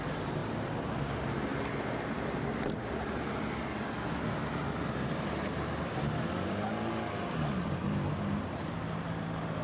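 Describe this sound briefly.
Steady road traffic noise with a background murmur of crowd voices, broken by a few sharp knocks.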